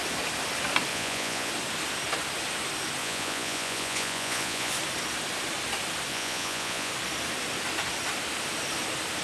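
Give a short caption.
Steady hiss of outdoor forest ambience with a faint high whine.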